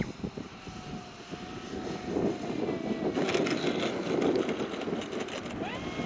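Radio-controlled aerobatic model airplane landing on grass: its motor is throttled back to a low whine, then the wheels rumble and rattle across the turf, and the motor whine steps up in pitch near the end.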